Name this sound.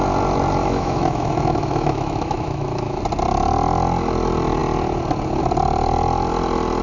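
quad bike engine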